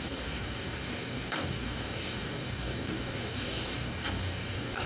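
Low steady background noise with one sharp tap about one and a half seconds in and two softer taps near the end.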